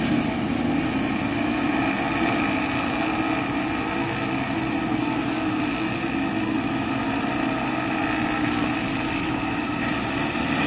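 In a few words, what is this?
ATV engine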